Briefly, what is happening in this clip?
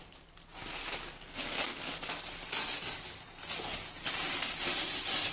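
Plastic packets of dried instant noodles crinkling as they are handled and emptied, with dry noodles rustling and clinking on a steel tray, in uneven bursts.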